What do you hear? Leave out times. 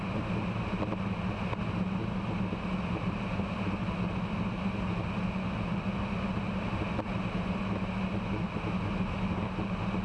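Aeroprakt Foxbat light aircraft in flight: its engine and propeller drone steadily, mixed with the rush of air past the microphone.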